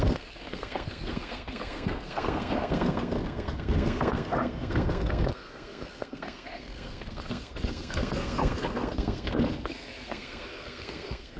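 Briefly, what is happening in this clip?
Mountain bike descending a dirt trail: tyres on dirt and the bike rattling and knocking over bumps, with a rear hub's ratchet clicking while coasting and wind rumble on the microphone.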